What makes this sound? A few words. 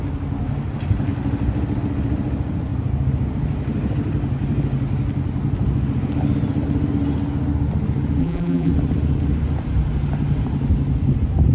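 vehicle engine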